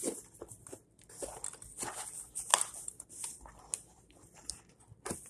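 Light, scattered rustles, scrapes and taps of a small cardboard toy box being handled while a plush toy is worked out of it, with short quiet gaps between.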